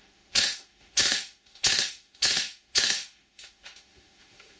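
A 3D-printed FGC-6FA gas-blowback airsoft open-bolt replica with a metal-weighted bolt firing five quick bursts about half a second apart, followed by a few faint clicks. The bolt cycles fully and locks back as it should.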